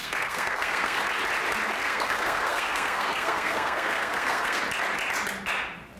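A group of people applauding, a steady patter of clapping that dies away near the end.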